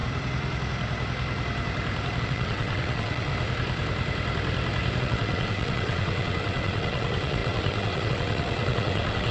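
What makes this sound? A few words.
tractor engine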